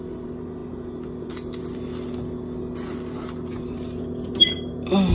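A steady electrical hum made of several even low tones, with a few short rustles and a click over it about halfway through and near the end.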